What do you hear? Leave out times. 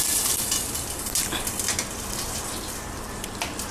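Tomato gravy sizzling in a nonstick pan around a whole fried chicken. A steel ladle scrapes and taps against the pan now and then as the sauce is spooned over the chicken.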